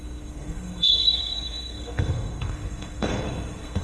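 A short, sharp referee's whistle blast about a second in, followed by the futsal ball thudding twice on the hard hall floor.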